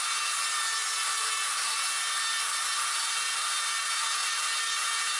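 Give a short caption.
Handheld electric carving tool running at a steady high whine, its bit grinding and rounding off the chopped top of a ficus trunk.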